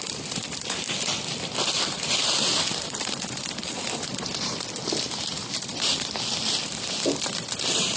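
Small fire burning through dry leaf litter, crackling with dense, irregular snaps that grow busier about two seconds in.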